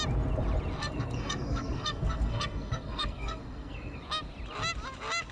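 A flock of geese honking, two or three short calls a second, over a low rumble that fades. It opens with a short loud whoosh.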